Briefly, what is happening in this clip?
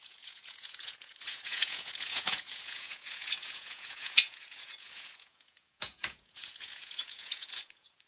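Clear plastic parts bags of a plastic model kit crinkling and rustling as they are handled and opened, in stretches broken by short pauses.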